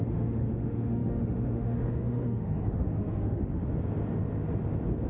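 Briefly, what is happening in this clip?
Husqvarna Svartpilen 401's single-cylinder engine running steadily at highway cruising speed, with wind noise buffeting the microphone.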